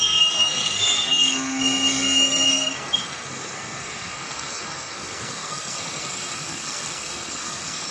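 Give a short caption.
Indian Railways passenger coach wheels squealing against the rails as the train rolls through the station.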